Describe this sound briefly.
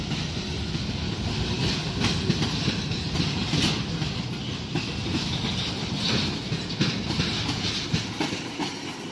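Freight cars (covered hoppers, a tank car, centerbeam flatcars) rolling past at track side: steady wheel-on-rail rumble with frequent clicks and clacks as wheels cross rail joints.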